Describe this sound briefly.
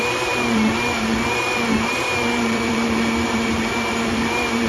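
Countertop blender running at a steady pitch, blending a thick mix of frozen fruit and yogurt.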